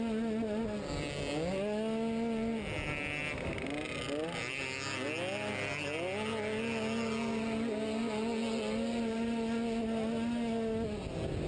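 Automatic cross scooter engine at race speed: a high, steady engine note that drops briefly and climbs back about four times as the throttle is eased and reopened.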